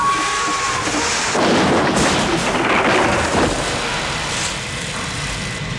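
Rumbling crash of a collapse, rock and debris coming down: a dense burst about one and a half seconds in that lasts about two seconds, then a lower steady rumble.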